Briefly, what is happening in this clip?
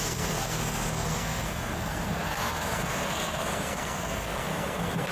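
Komatsu PC78US mini excavator's diesel engine running steadily under hydraulic load as it digs and swings a bucket of soil.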